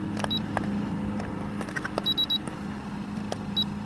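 Blue-Point Amp Hound fuse-drain tester beeping as its fuse-type and fuse-value buttons are pressed: a short beep about half a second in, three quick beeps a little after two seconds, and one more near the end, with light button clicks between them.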